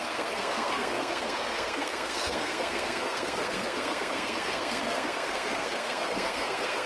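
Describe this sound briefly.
Shallow river flowing over rocks: a steady rush of water.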